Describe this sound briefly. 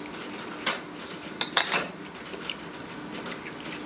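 Chopsticks clicking and tapping against bowls and plates during a meal: irregular short clicks.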